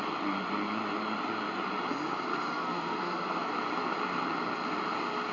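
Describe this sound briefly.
C.Crane CCRadio SW's speaker giving a steady hiss of shortwave static on the 75-metre amateur band, with a weak, muffled voice signal buried in the noise, as the dial is tuned from 3875 to 3880 kHz and back.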